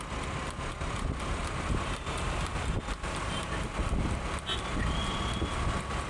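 Busy city road traffic: engines and tyres of cars, trucks and motorbikes running close by, a steady dense rumble with scattered clicks and knocks.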